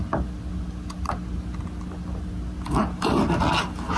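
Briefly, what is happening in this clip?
Paper picture book being handled: a few light taps and clicks.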